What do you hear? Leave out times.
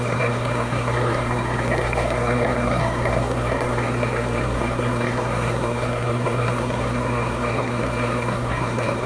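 Lelit espresso machine pulling a shot. A click or two as the brew starts.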